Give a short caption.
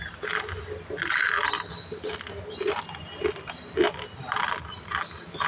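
Raw, uncooked Yippee instant noodles crunching as a dry block is bitten off and chewed.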